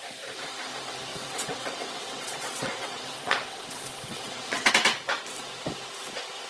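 Several sharp knocks and clicks, loudest in a quick run of them about five seconds in, over a low steady hum.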